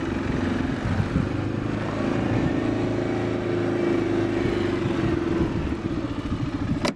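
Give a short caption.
Arctic Cat 500 ATV's single-cylinder four-stroke engine running steadily.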